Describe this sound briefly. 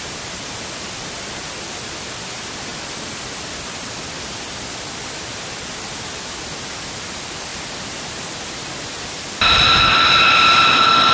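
Mostly a steady, even hiss of white noise, static.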